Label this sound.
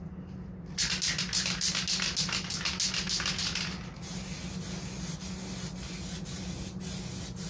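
spray can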